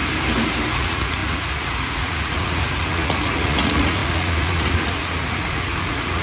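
Hot water steadily hissing and bubbling in a hot wok, with a low hum underneath and a few light scrapes of a spatula stirring.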